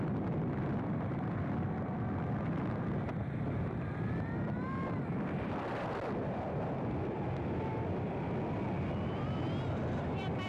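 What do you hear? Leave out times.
Small motor scooter running steadily along a road, with wind buffeting the microphone throughout. Voices are heard over it at times.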